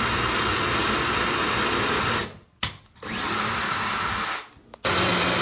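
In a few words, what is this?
drill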